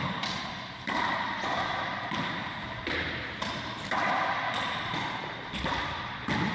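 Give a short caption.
Racquetball rally.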